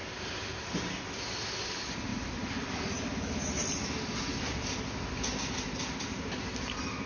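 Steady rumble of a moving vehicle, growing louder about one and a half seconds in and then holding steady.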